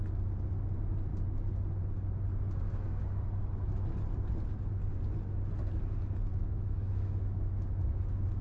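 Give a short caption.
Steady low rumble of a road vehicle driving along a city street, engine and road noise without a break.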